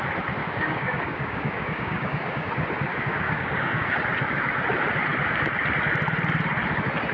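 Small motorcycle engine idling with a fast low pulse, over the hiss of water running across the road. About five and a half seconds in, a second motorcycle engine grows louder as it approaches.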